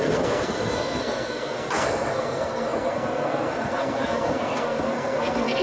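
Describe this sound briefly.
Steady rushing rumble of an amusement-park ride car in motion.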